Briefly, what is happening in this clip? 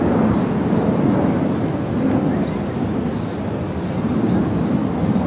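Outdoor ambience: a steady low rumble that swells and eases gently, with faint high chirps now and then.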